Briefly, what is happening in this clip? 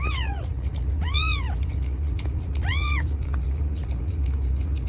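Soft wet chewing and suckling clicks from nursing kittens and a cat eating wet food, over a steady low hum.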